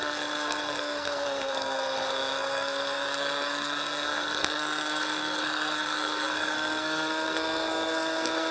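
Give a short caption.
Steady whine of the small motor driving the vehicle that carries the camera.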